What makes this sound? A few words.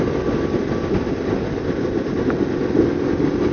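motorcycle engine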